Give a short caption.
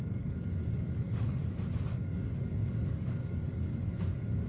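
Inside the cabin of a Boeing 737-800 at takeoff thrust through lift-off and initial climb.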